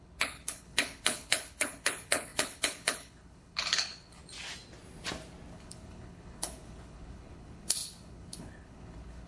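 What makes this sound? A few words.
hammer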